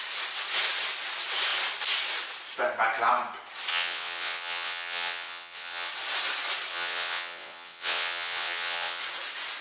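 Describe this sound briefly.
Plastic bag crinkling and rustling as kit items are handled and pulled out of it.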